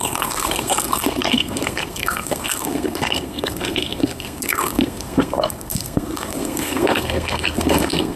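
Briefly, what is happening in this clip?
Close-miked eating: a person biting and chewing mouthfuls of gravy-covered poutine fries, with many small mouth clicks throughout.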